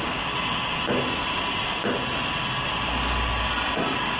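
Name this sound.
marker pen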